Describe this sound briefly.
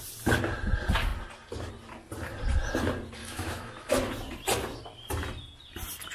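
Irregular footsteps and scuffs on a gritty concrete floor strewn with debris, with handling knocks on the handheld camera.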